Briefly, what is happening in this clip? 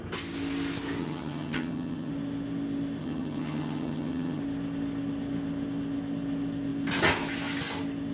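Steady mechanical hum of the rail car's equipment in a small stainless-steel train restroom, with scattered knocks and clicks from fittings being handled.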